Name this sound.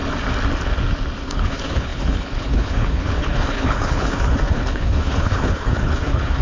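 bike tyres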